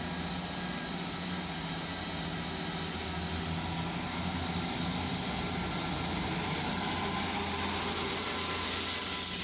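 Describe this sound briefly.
Class 159 diesel multiple unit coming into the station, its underfloor diesel engines growing steadily louder as it draws alongside.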